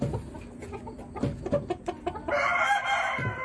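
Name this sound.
rooster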